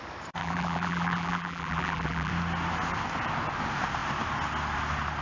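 Steady motor-vehicle noise: a broad rush with a low, even engine hum underneath. It shifts abruptly about half a second in and cuts off suddenly at the end.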